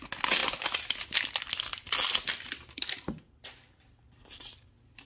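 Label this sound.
paper wrapping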